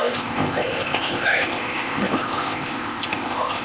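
Pickup truck engine running steadily at low revs, with people talking over it.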